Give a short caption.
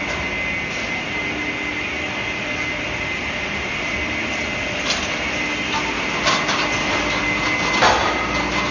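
Pallet production line machinery running.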